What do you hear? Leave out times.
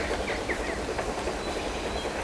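Small birds chirping and singing, over a low steady rumble from a steam train approaching in the distance.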